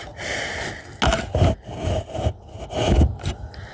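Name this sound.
human voice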